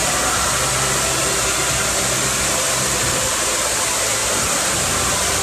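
Steady rush of waves breaking and churning in an indoor wave pool, an even, unbroken noise.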